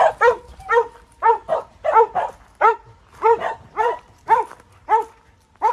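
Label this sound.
dog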